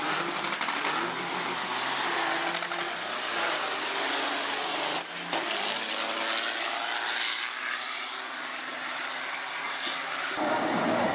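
Two diesel trucks running flat out in a drag race, their engines sweeping up and down in pitch. A high turbo-like whistle rises near the end.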